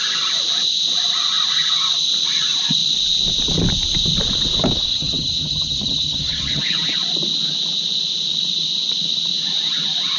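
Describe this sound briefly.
Steady, high-pitched chorus of insects from the riverbank bush.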